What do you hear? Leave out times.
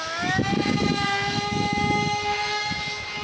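Small electric motor of an ultra micro RC jet whining in flight.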